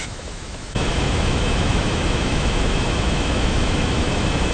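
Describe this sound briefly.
Static on a lost television broadcast signal: a soft hiss with a few short crackles.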